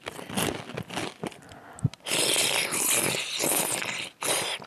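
Close-miked eating on a headset microphone: crunching on fried squid and shrimp, then a loud slurp of about two seconds, taking cold squid mulhoe from a spoon, and a shorter slurp just after.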